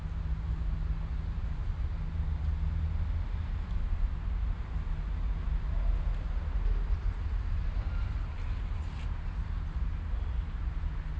Düsseldorf, Hofgarten, Weyhe Passage
Mittags im parkverbindenen Fussgängertunnel, Schritte und durchrollende Fahrradfahrer. Darüber das Rauschen des Strassenverkehrs.
soundmap nrw: social ambiences/ listen to the people - in & outdoor nearfield recordings
21 August 2008